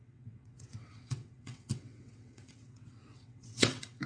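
Serrated kitchen knife cutting through a white onion and knocking on a plastic cutting board: several irregular cuts, the loudest near the end.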